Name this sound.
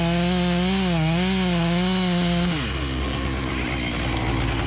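chainsaw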